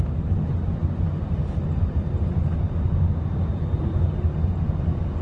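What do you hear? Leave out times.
Walt Disney World monorail train running at steady speed, heard from inside the car: a steady low rumble with a faint high whine above it.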